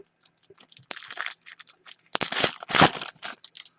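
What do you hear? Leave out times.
Foil wrapper of a trading-card pack being torn open and crinkled by hand.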